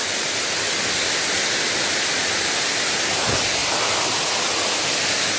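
Steady rushing of a nearby waterfall pouring into its pool, with one faint low bump about three and a half seconds in.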